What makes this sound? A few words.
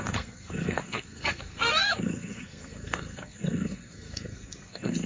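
cat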